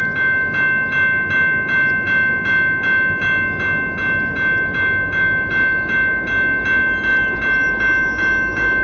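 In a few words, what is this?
train horn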